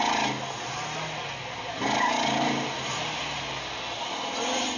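Road vehicle sounds: a steady engine hum with two short, loud pitched blasts about two seconds apart.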